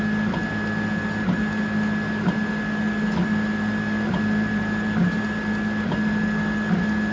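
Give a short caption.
Bad Robin open-source 3D printer running a print and laying down its first layer.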